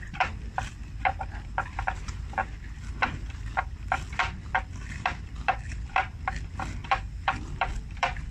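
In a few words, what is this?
water buffalo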